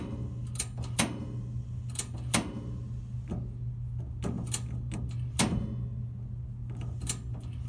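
Camp Chef outdoor oven's push-button piezo igniter clicking about nine times at uneven intervals, over a low steady hum, without the oven burner catching.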